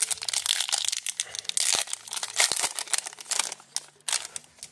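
Foil wrapper of a hockey card pack crinkling as it is torn open and handled in the hands. The crinkling is loudest around the middle and stops shortly before the end.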